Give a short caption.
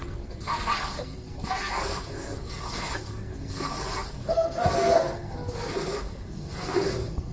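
Milk squirting by hand from a cow's teats into a steel pot.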